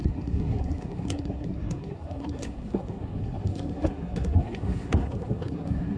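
Wind and water noise around a small open boat at sea, under a steady low hum. About two-thirds of the way in come two sharp knocks, about half a second apart, the loudest sounds here.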